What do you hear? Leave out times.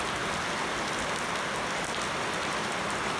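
Heavy rain falling steadily on leaves and a flooded paved yard, an even hiss of drops.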